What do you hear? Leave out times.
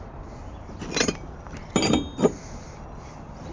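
Plasma-cut steel turbo flanges clinking and knocking together inside a wooden box as it is handled.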